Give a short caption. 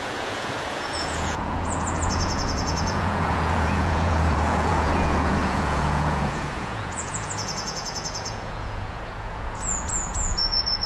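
Small birds singing in woodland, in repeated high chirping phrases, over a steady outdoor rush of background noise.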